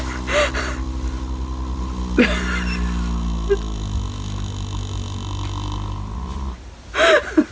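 A young stallion lying in straw snoring: a long, low, steady droning groan that breaks off about seven seconds in. A few short sharp breath-like sounds come near the start, about two and a half seconds in, and in a quick cluster near the end.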